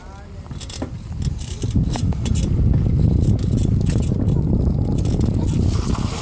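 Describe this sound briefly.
Riding a bicycle on pavement: wind rushing over the microphone and tyre noise, with frequent clicks and rattles.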